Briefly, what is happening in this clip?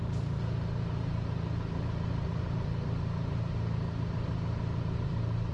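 Car engine and exhaust with road noise at a steady cruise, picked up close to the road by a camera on the tow hook: a low steady drone.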